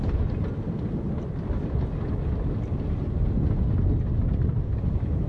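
Wind buffeting the camera's microphone on an exposed hilltop: a loud, uneven low rumble.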